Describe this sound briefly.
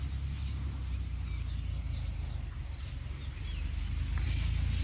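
Outdoor wind noise rumbling low on the microphone, with faint high bird chirps scattered through.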